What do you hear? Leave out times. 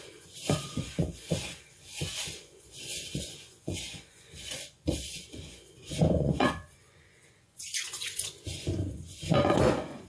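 A hand rubbing and gathering damp semolina in a ceramic bowl to form rechta dough: irregular scraping and soft knocks of fingers and grains against the bowl.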